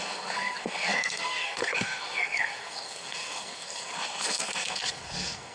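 Hands rummaging through loose potting mix and potato roots, with soft rustles and scattered small clicks and taps of plastic pots. A bird chirps briefly a few times between about a half and two and a half seconds in.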